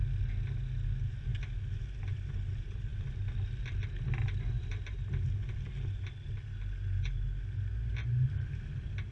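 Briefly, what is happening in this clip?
Land Rover driving a rough, muddy green lane: a steady low rumble from the vehicle, with scattered knocks and rattles.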